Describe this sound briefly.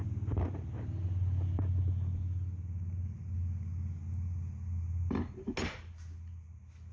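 Camera handling noise: rubbing and scattered knocks over a low steady hum.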